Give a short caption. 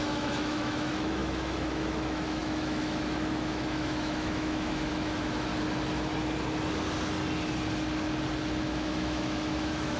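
Toro Groundsmaster 7210 zero-turn ride-on mower running steadily under way with its rotary deck: a constant engine-and-blade drone with one steady tone, heard from the operator's seat.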